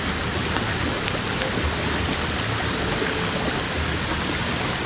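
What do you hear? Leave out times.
Mountain stream rushing over rocks, a steady even flow of water.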